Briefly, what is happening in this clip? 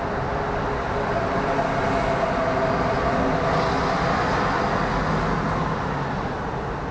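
Road traffic noise.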